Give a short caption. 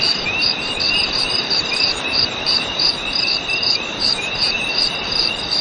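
Crickets chirping in a dense summer-night chorus: a steady high trill with an evenly pulsing chirp on top and scattered lower chirps.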